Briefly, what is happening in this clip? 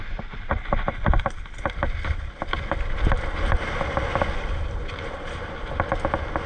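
Mountain bike descending a dirt trail: tyres rolling and the bike rattling and knocking over bumps, with wind rumble on the microphone.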